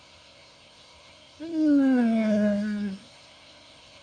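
A man's long drawn-out 'uhh' of hesitation, about a second and a half, sliding slowly down in pitch, with a faint steady hum underneath.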